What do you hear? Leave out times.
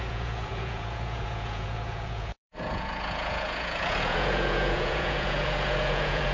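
McCormick MC130 tractor's diesel engine running steadily under load while pulling a disc harrow through dry soil.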